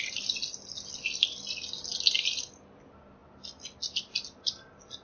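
Water poured from a cup onto flattened rice (poha) in a bowl, a steady splashing for about three seconds. Then a series of short wet crackles as a hand mixes the soaked flakes.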